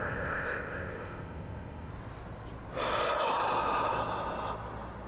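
A man breathing out: a faint breath at the start, then a long, louder breathy sigh from about three seconds in that lasts under two seconds, over a steady low hum.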